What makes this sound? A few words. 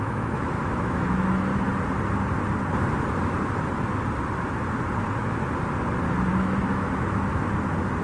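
ambient noise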